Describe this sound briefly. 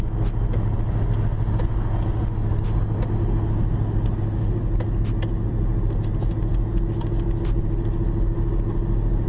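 Steady drone of a 2006 Dodge Charger's 5.7-litre Hemi V8 heard from inside the cabin while cruising, with road noise underneath.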